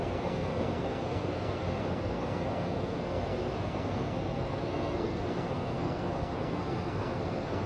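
Steady low engine drone of a Japan Coast Guard 1000-ton patrol vessel passing close by, with water and wind noise mixed in.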